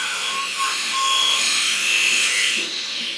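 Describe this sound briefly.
Cordless angle grinder cutting through a riveted aluminium boat hull.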